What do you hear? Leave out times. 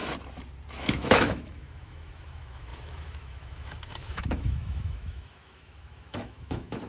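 A rusty metal car amplifier being pulled out of a pile of scrap and handled.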